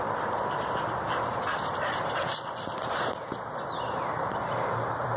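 Squirrel chattering from a tree: a quick, uneven run of sharp clicking chucks, with one louder snap about three seconds in.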